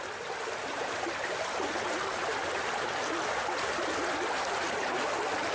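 A shallow stream running, a steady faint babble of water that fades in gradually.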